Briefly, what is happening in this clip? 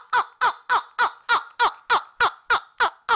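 A man laughing hard and without a break.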